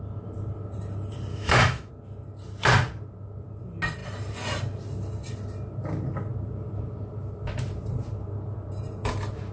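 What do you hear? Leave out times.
Chinese cleaver cutting celery stalks on a cutting board.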